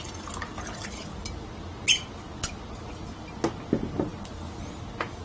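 Whisky poured from a bottle into a drinking glass, with a few sharp clicks and knocks of glass and bottle around the pour.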